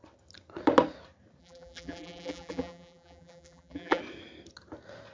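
Close-up eating sounds: chewing and mouth noises from someone eating rice and curry by hand, with two louder moments about a second in and about four seconds in.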